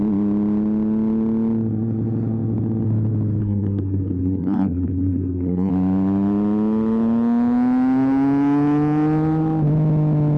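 Triumph Street Triple 675's three-cylinder engine running with its exhaust removed, heard from the rider's seat. The revs hold fairly steady at first, there is a sharp crack about four and a half seconds in, then the revs climb steadily for about four seconds under acceleration before dropping with a gear change near the end.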